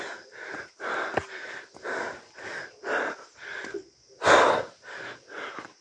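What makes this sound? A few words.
breathing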